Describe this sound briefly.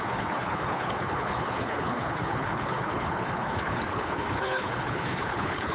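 Steady road-traffic noise.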